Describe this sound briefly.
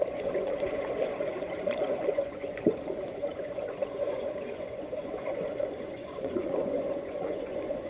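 Underwater sound of a swimming pool heard through a submerged camera: a steady, muffled hum and rush of churned water, with bubbling and many small clicks and knocks from swimmers kicking with fins.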